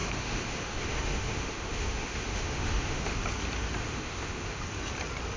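Steady low rumble and hiss of outdoor garden ambience, broken by a few faint sharp taps from a blue tit pecking at a wire-mesh peanut feeder.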